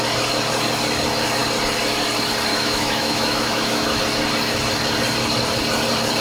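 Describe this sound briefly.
Pump of a home-made foaming car-wash system running steadily.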